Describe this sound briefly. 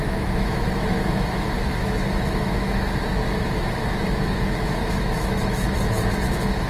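Room ventilation system running: a steady, loud rushing hum with no change in level.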